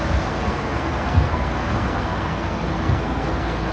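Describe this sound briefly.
Road traffic noise.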